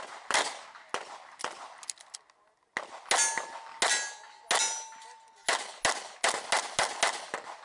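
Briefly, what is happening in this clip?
A CZ Shadow 2 9mm pistol firing a USPSA stage string: shots mostly in quick pairs with short pauses between.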